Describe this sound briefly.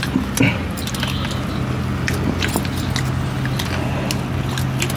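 Eating sounds: chewing, with small irregular clicks and light taps of fingers and food against stainless steel plates. A faint steady low hum runs underneath.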